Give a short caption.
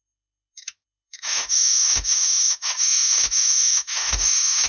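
LEGO EV3 motor driving a Technic gear train and levers.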